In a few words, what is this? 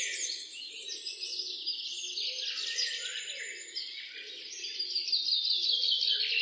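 birds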